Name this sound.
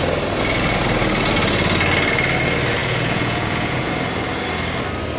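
vehicle engine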